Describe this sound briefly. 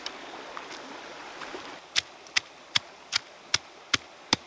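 Stream water running and splashing as banana-stem pieces are rinsed in a bamboo basket.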